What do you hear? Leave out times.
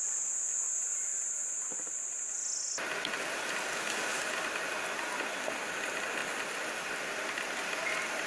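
Shrill, steady insect drone.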